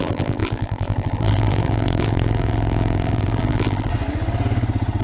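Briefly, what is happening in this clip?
Royal Enfield single-cylinder motorcycle engine running at low speed with a steady thumping pulse.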